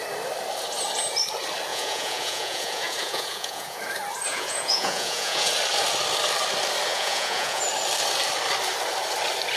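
A flock of white-cheeked starlings calling, with a few short, high squeaky calls about a second in and again around five seconds, over a steady rushing background noise. The sound cuts off abruptly just before the end.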